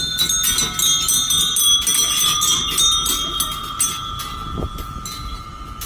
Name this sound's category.
Soundscapes > Urban